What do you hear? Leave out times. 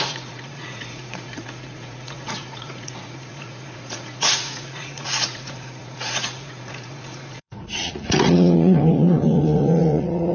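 Water dripping from a kitchen faucet into the sink, single drops falling at an uneven pace over a steady low hum.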